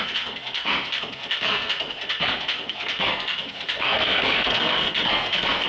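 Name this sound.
tractor engine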